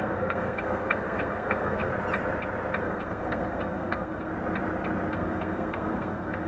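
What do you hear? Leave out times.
Volvo FM truck's diesel engine running low and steady, heard inside the cab.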